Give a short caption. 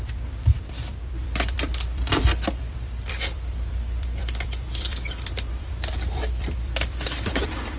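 Light handling sounds of baseball cards and foil pack wrappers: scattered soft rustles and clicks over a steady low hum.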